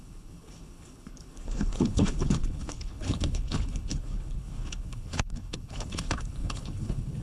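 Clatter of small knocks and clicks as gear is handled and shifted against a plastic fishing kayak's hull and pedal drive, over a low wind rumble on the microphone. The knocking starts about one and a half seconds in and is loudest soon after, with one sharp crack near the middle.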